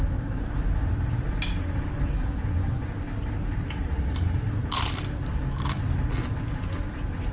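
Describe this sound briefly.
A person eating crunchy food: chewing and crunching, with small clicks of a spoon on a plate.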